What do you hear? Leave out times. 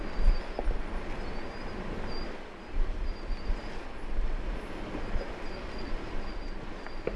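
2022 Ford Ranger pickup crawling down a rough, rocky four-wheel-drive trail: a loud, steady rumble with continuous rattling and clatter from the truck jolting over rocks.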